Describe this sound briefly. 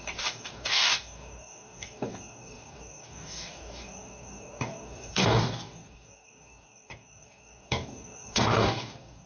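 Metal-on-metal hammer blows on a socket set over a valve spring retainer of a Chrysler Pentastar 3.6L aluminium cylinder head, knocking the spring loose to remove a valve.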